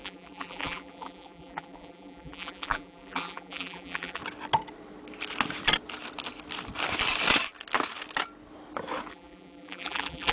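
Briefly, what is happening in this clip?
Irregular metallic clinks and rattles as brass clock parts (movement, pendulum, winding key) are handled and set down on a table.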